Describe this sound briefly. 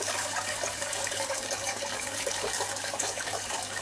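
Water splashing steadily as it streams out of the holes of a 3D-printed PLA aquaponics bubble head on a PVC pipe and falls into the fish tank, mixing air into the water.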